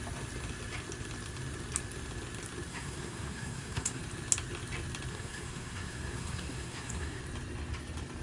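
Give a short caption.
A thin stream of tap water running into a bathroom sink, faint, with scattered small splashes and ticks as a kitten paws at the stream.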